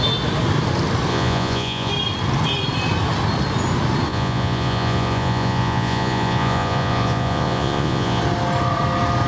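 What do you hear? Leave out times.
Dense city street traffic, mostly motor scooters and motorbikes: a steady mix of engine hum and road noise, with horns beeping now and then.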